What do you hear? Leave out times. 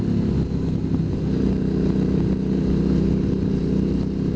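Motorcycle engine running under way, heard from the bike itself.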